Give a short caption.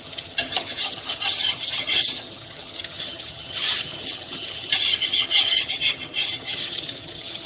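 Patishapta crêpe sizzling steadily in a hot frying pan, with a metal spatula scraping and clinking against the pan in repeated bursts as the filled crêpe is folded and rolled.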